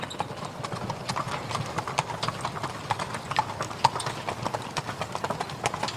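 Hooves of an Orlov trotter in harness clip-clopping: a steady run of sharp hoof strikes.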